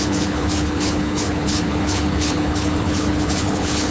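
Spiced water heating in a steel stockpot on a gas stove, coming up to the boil: a steady hiss with faint, irregular ticking of bubbles over a steady low hum.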